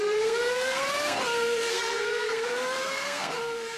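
Racing car engine accelerating hard, its pitch climbing and then dropping sharply at an upshift about a second in and again near the end, over a rushing noise.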